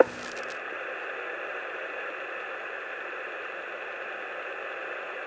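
Steady, even hiss like radio static, after a brief louder burst at the very start.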